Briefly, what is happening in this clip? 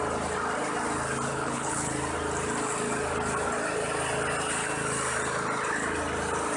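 Organic waste shredder running steadily, its motor humming evenly while vegetable and grass waste is fed in to be chopped.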